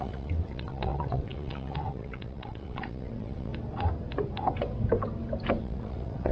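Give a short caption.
Small scattered clicks and knocks on a fishing boat over a low steady hum.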